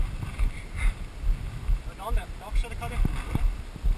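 Scott Scale RC 29 hardtail mountain bike rolling slowly down a forest trail, heard as an uneven low rumble on the camera microphone. Two sharp knocks come from the bike on the trail about three-quarters of the way through, and a faint voice comes just before them.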